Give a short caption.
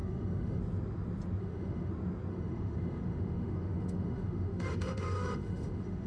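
Steady, loud engine and road noise of a vehicle driving on a highway behind a cement tanker truck.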